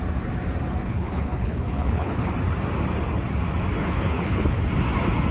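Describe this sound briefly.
A formation of military helicopters and jets flying past overhead makes a loud, steady low drone.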